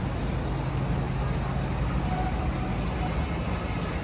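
Steady city street traffic noise: a low rumble of engines with a continuous hiss.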